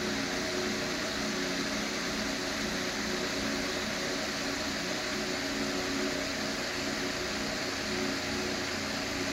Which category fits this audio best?
Soundscapes > Indoors